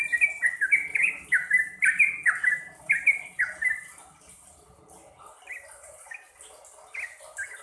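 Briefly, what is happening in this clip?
Yellow-vented bulbul (trucukan) singing.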